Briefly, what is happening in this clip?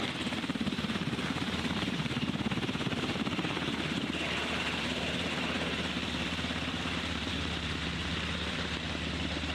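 UH-60 Black Hawk helicopter's main rotor and turbine engines running at takeoff power as it lifts off and flies away.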